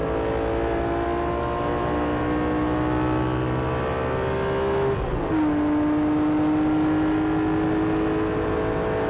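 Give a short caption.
Car engine heard from inside the cabin, pulling hard at full throttle with its note climbing steadily.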